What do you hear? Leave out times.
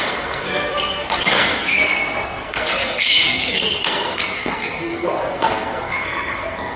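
Badminton rally sounds on an indoor court.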